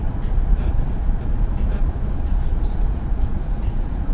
river Traun railway bridge, Linz - under bridge ambience
00:23 river Traun railway bridge, Linz